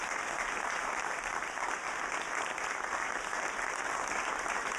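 A large audience applauding: dense, steady clapping from a full hall.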